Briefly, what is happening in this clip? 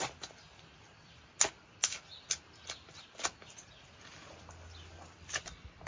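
Knife cutting through a raw bull leg on a wooden board.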